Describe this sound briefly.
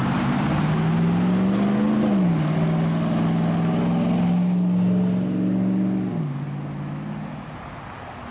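Road traffic at a busy intersection: a steady noise of cars and trucks passing.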